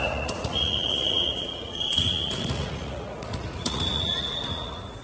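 Ball thumping on an indoor court during a match, with sharp knocks about half a second, two seconds and four seconds in. Two high steady tones sound over it, each lasting one to two seconds.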